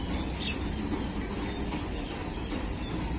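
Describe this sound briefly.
Steady outdoor background noise, a low rumble with a high hiss, with a few faint, short bird chirps scattered through it.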